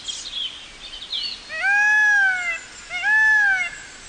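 An animal calling twice, each call about a second long, rising quickly and then falling slowly in pitch, after a few faint bird chirps.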